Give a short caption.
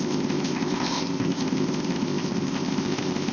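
Vehicle engine running as it drives, heard from inside the cabin, its pitch rising and falling repeatedly as the engine speeds up and slows.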